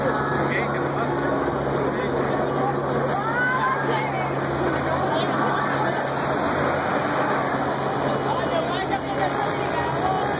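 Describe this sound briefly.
Crowd of people talking over one another in the street, with a steady low engine hum from buses and traffic beneath.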